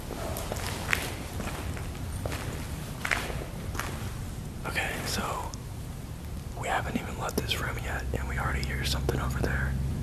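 Footsteps and scattered small knocks on a rubble-strewn floor, then hushed whispering voices in the last few seconds.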